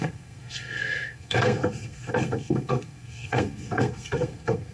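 Hand working in the printhead carriage of an HP Photosmart Plus B209a printer, making irregular light plastic clicks and knocks, the sharpest about one and a half seconds in.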